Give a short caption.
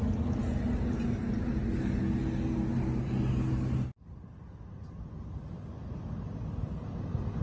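Road traffic.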